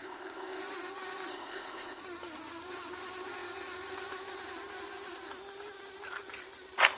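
Small electric drive motors of a homemade remote-control robot giving a faint, steady whine with a slightly wavering pitch as it drives. A sharp click about six and a half seconds in.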